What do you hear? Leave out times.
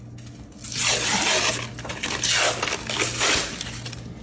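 A refrigerated biscuit dough can being opened: its paper wrapper tearing in several rough strokes.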